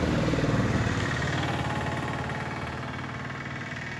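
A motor vehicle's engine running, loudest about a second in and then slowly fading away.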